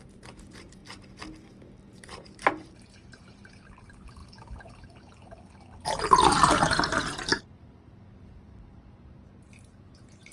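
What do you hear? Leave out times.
A few scattered knocks and light clicks.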